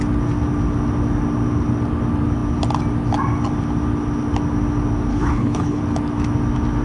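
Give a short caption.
Raccoon eating dry kibble from a bowl.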